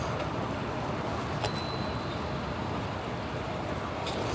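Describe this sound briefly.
Steady city traffic and road noise picked up by a chest-mounted camera on a moving bicycle.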